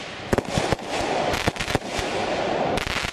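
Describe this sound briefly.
A World Class Fireworks 'Bent Rail' 47-shot 500-gram cake firing.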